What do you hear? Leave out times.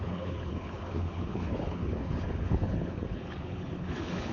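Kubota DC-105X combine harvester running: a steady, loud engine drone with a dense mechanical clatter.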